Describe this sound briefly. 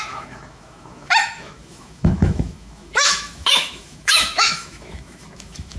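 French bulldog puppy giving about a dozen short, high-pitched yapping barks in ones and twos, with gaps between.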